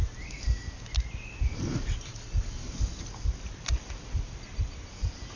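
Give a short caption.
Small birds chirping and singing off and on, over low, irregular thumping noise on the camera microphone.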